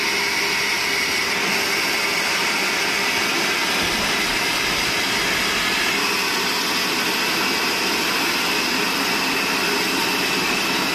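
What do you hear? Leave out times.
Large vertical band sawmill running.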